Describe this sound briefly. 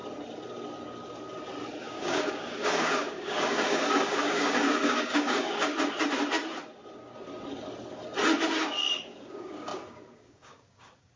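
Benchtop drill press motor starting and running with a bit drilling the stem countersink into a briar pipe block.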